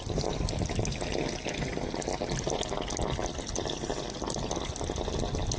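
Water gushing steadily from the open end of a plastic pipe and splashing onto a flat concrete roof slab, spreading over it. The slab is being flooded to cure the freshly cast concrete.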